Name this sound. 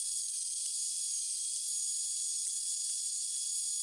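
thickness planer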